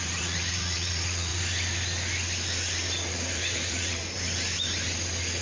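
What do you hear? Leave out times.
Insects chirping and trilling: steady high-pitched trills with rapid repeated chirps, over a low steady hum.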